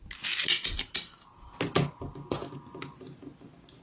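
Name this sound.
desoldering pump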